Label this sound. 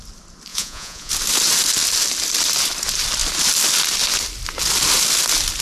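dry vegetation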